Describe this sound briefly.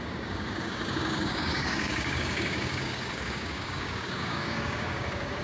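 Street traffic.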